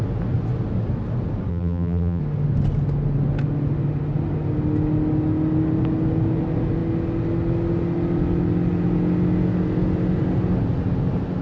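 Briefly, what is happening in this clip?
Engine and road noise of a Volkswagen car, heard from inside the cabin while driving.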